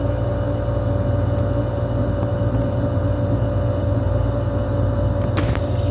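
Steady machine hum with a low rumble and a faint held tone, and a few light clicks near the end.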